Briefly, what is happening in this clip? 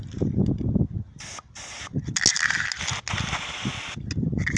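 Homemade roller bean thresher working through dry runner-bean pods.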